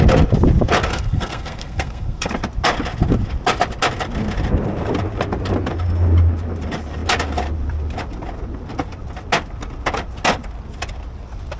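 Scattered clicks and knocks as a metal gutter is handled and worked back into place along the roof edge.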